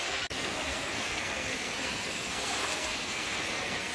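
Shallow surf washing up and over a sandy beach: a steady rushing of breaking waves, with a split-second dropout about half a second in.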